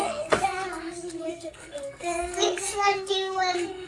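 A young child singing in the background, in long held notes. A single sharp knock comes about half a second in.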